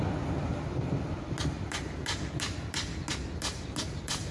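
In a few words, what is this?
hammer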